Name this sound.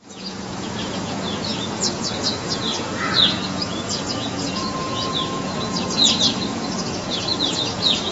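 bird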